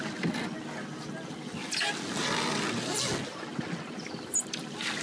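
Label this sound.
rowboat oars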